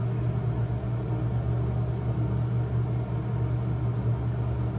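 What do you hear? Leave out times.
Bathroom exhaust fan running with a steady low hum and an even whooshing noise.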